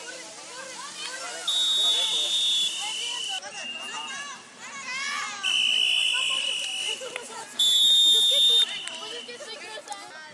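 A shrill whistle blown in three long, steady blasts, the first about one and a half seconds in, the last and shortest near the end, over the shouting of players and onlookers.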